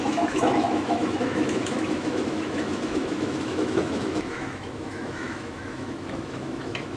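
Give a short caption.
Orange halves squeezed in a cast-iron lever-press citrus juicer, with juice running down into a glass.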